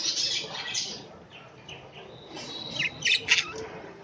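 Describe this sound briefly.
Show budgerigars chattering.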